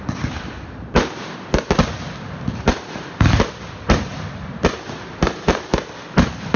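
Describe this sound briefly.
Consumer aerial fireworks going off in quick succession.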